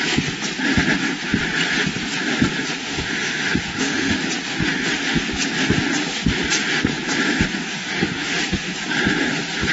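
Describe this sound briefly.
Footsteps on a dirt hiking trail at a steady walking pace.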